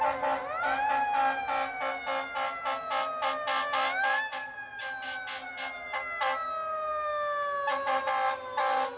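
Fire truck's Federal Q2B mechanical siren winding up twice and then slowly coasting down in pitch. A fast pulsing warning sound of about three pulses a second runs over it. It breaks off briefly and returns louder about seven and a half seconds in as the truck approaches.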